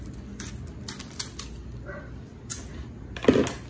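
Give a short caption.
Plastic cling wrap crinkling and crackling in irregular sharp clicks as it is handled and smoothed down.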